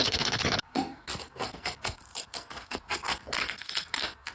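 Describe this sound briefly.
Close-miked crisp crackling and clicking as grapes and a pomegranate are handled.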